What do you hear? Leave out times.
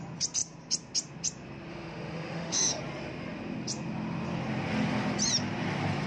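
Purple-throated sunbird (kolibri ninja) giving short, high chirps: scattered single notes, quick runs of three or four, and several sharp falling calls. A low steady hum runs underneath.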